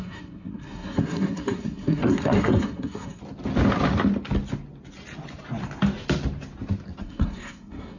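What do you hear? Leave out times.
Cardboard box being handled and torn open: packing tape and cardboard tearing and flaps scraping, with many irregular knocks on the box.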